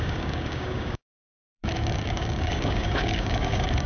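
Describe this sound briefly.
Car interior road and engine noise picked up by a dashcam while driving on a slushy road: a steady low rumble with a few faint knocks and rattles.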